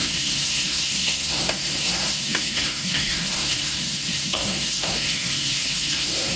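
Sliced beef sizzling steadily in a wok over high heat while a metal wok ladle stirs and scrapes it, with short clinks and scrapes of the ladle against the pan every second or so.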